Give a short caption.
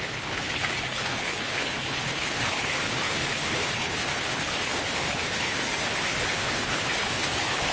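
Steady thunderstorm downpour hissing on wet pavement, lawns and a parked car.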